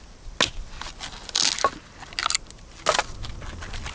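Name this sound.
saw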